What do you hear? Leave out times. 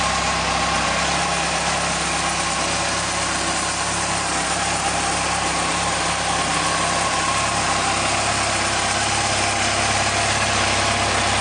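Yamaha FJR1300's inline-four engine idling steadily.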